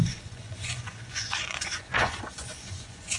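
Pages of a thick hardcover book being turned by hand: paper rustling and crinkling, with one sharp flip about two seconds in.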